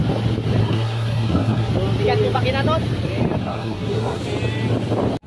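Outboard motor running steadily at speed, a low drone under wind buffeting the microphone and water rushing past the hull. The sound cuts out briefly near the end.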